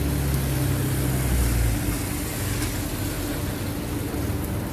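An SUV drives past on a rain-soaked street, its engine and tyres loudest in the first two seconds and then gone, over the steady sound of heavy rain.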